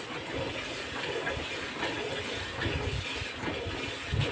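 Milk squirting in repeated streams into a metal pail as a cow is milked by hand, with one louder knock near the end.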